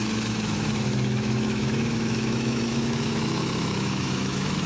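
Several engines running hard together under full load, a school bus and a line of cars and pickups pushing against each other, with their tires spinning in the dirt. The engine note stays steady throughout.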